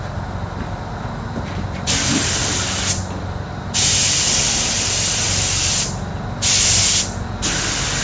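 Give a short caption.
Air spray gun spraying paint onto car panels, a steady hiss that starts and cuts off sharply each time the trigger is pulled and released.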